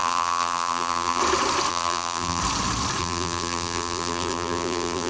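A faucet running hard, liquid gushing into a filled sink, with a faint tone slowly rising behind it and a low rumble coming in about halfway through.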